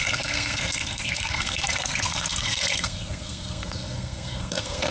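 Liquid fertilizer mix poured from a container into a plastic basin of water, splashing and gurgling until the pour ends about three seconds in. Two sharp knocks follow near the end.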